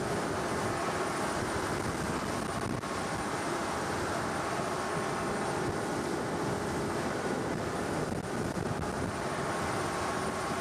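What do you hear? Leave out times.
Longtail boat engine running steadily, an unbroken drone with no let-up in pace.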